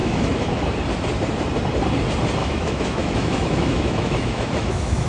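A train running on the station tracks: a steady rumble with faint clicking of wheels over the rail joints.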